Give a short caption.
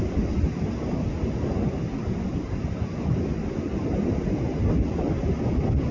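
Ocean surf rushing onto the beach, mixed with wind buffeting the microphone in a steady, low rumble.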